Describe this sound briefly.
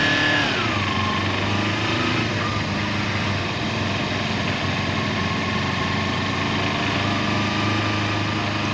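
Motorcycle engine running steadily under a constant rushing noise.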